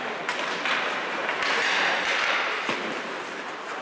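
Ice hockey play: several sharp knocks of sticks and puck over a steady wash of arena noise, which swells briefly about two seconds in.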